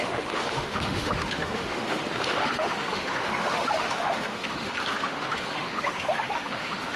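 Shallow stream running over stones, a steady babbling trickle of small ripples and bubbles.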